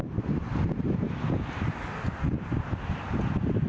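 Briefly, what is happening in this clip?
Wind buffeting the camera's microphone: a low, uneven rumble that rises and falls in gusts.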